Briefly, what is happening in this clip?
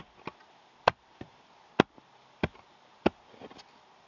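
A hand tool chopping at wood.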